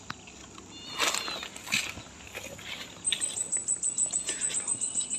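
High chirping calls of a wild creature, rising in the second half to a rapid high-pitched trill of about six notes a second lasting some two seconds, over a few crunches of dry leaf litter underfoot.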